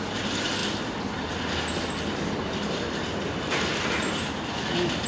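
Steady rumble and hiss of city traffic, without distinct events.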